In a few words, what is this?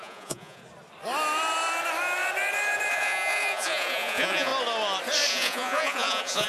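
darts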